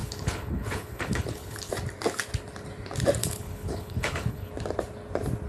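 A dog chewing and biting a plastic bottle, the plastic crackling and crunching in short, irregular snaps.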